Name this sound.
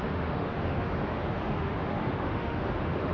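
stream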